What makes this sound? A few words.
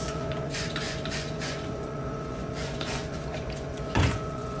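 refrigerator shelves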